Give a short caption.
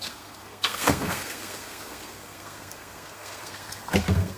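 Water splashing and sloshing in a plastic tub holding koi, in short bursts.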